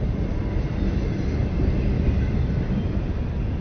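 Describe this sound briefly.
Freight train of empty autorack cars rolling past: steady rumble of steel wheels on rail.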